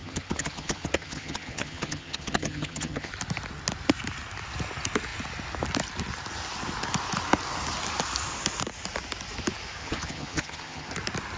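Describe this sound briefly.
Rain falling on a wet street: a steady hiss with many irregular, sharp ticks of raindrops hitting close by.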